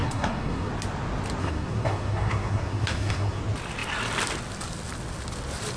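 Metal meat hooks clinking against the rim of a clay jar oven, with two sharp clicks over a low steady hum. A little under four seconds in, a plastic bag rustles and wet marinated chicken squishes as more pieces are hooked out of it.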